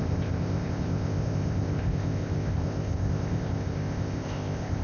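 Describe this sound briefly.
Steady low mechanical drone of machinery running.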